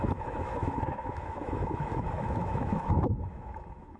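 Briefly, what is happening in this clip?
Muffled underwater sound of a submerged camera: a continuous low churn of moving water with irregular knocks and bumps.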